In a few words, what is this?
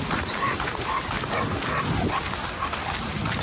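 footsteps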